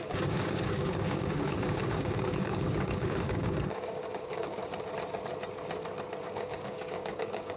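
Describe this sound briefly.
Motor-driven meat grinder starting up as it is switched on and running steadily while mincing whole herring, a machine hum with one steady tone through it. The running sound steps louder and quieter in long stretches as the fish feeds through.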